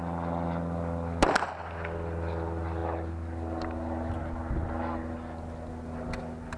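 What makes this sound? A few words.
pistol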